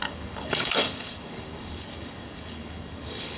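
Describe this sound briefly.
Handling noise of hands and tools around the clutch.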